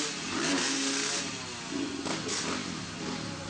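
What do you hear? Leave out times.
Motocross bike engines revving, their pitch gliding up and down over and over.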